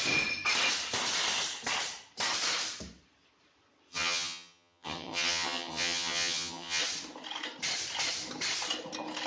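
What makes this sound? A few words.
tablet press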